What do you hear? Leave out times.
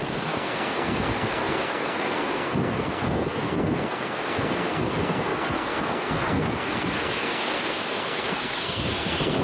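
Mountain stream rushing over boulders in a steady, loud cascade, with wind buffeting the microphone.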